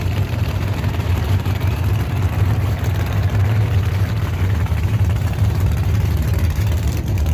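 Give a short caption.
Drag-racing car engines idling with a deep, loud rumble.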